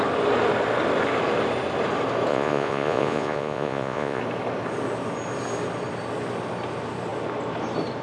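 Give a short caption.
Train running on the rails.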